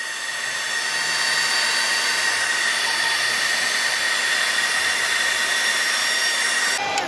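Heat gun blowing hot air to shrink heat-shrink tubing over a soldered joint: a steady rush of air with a high motor whine. It is switched off about seven seconds in, and the whine falls away as the fan spins down.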